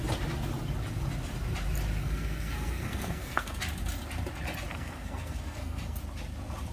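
Low, steady engine rumble of a passing road vehicle, with a few faint clicks.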